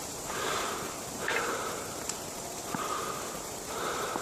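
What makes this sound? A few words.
footsteps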